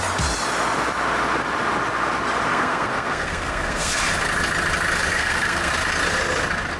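City street traffic noise: vehicle engines running with a steady rumble, and a louder hiss rising about four seconds in and fading near the end.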